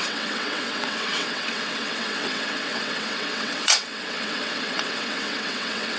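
A single sharp mechanical click from the SLR 1 35 mm camera body about four seconds in, over faint room noise. The camera's shutter and mirror mechanism is not working properly.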